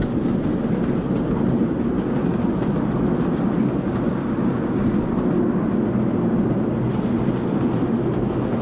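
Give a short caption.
Solar-powered electric miniature railway train running along its narrow-gauge track.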